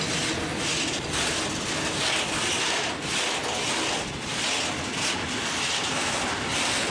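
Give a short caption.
Škoda class 181 electric locomotive passing close with a steady hum.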